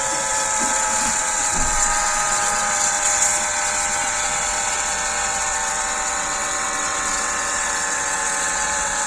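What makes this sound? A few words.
DC motor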